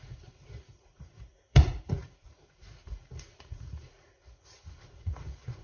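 Soft yeast dough being kneaded by hand on a countertop as butter is worked into it: dull thuds as the dough is pressed and pushed down, with one sharp thump about one and a half seconds in, quickly followed by another, and a few softer ones near the end.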